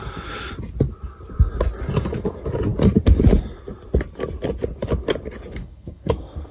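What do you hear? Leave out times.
Handling noise from a handheld camera or phone.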